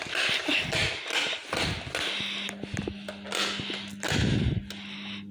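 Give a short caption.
Irregular footsteps on a hard floor with the knocks and clicks of a hand-held phone being moved around.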